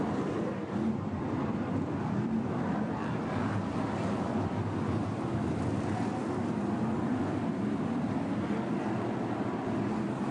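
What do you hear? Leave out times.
A pack of BriSCA F1 stock cars racing flat out, their V8 engines running together in a loud, steady blend of engine noise.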